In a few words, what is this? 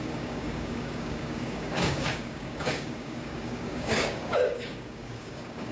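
karate movement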